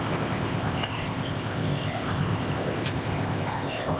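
Steady street noise: a low engine-like hum under the chatter of a crowd.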